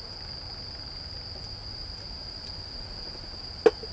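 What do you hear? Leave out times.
Crickets trilling in a steady, continuous high-pitched drone.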